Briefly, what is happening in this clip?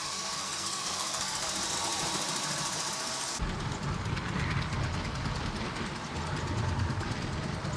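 Diesel locomotive engine running, in edited sound clips.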